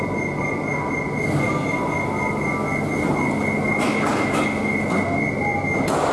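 Changsha Metro Line 4 subway car running, heard from inside the car: a steady rumble with a steady high-pitched squeal that lasts about six seconds and cuts off sharply with a short hiss.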